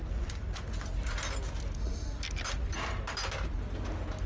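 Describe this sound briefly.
Scattered light metallic clinks and taps of loose steel bolts and parts being handled on an opened truck gearbox casing.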